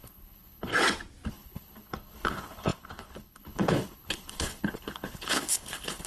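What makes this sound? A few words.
card packaging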